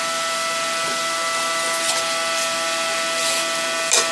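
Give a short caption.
Tape measure and metal straightedge handled on a hardwood slab during marking out: a run of light clicks and taps, with two sharp clicks.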